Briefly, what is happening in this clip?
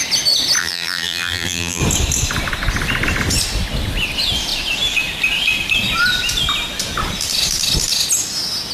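Small songbirds chirping and trilling in many short, quick calls.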